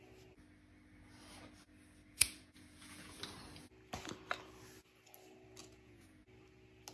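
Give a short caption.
Handling noise from an Apple Magic Keyboard folio as it is unfolded and an iPad is set on it: scattered light clicks and taps.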